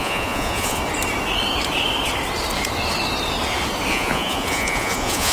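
Forest ambience: a bird's thin whistled notes stepping up and down in pitch, over a steady low background, with a few light clicks and a short rustle near the end.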